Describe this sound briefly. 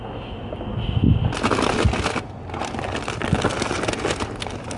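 Close handling noise.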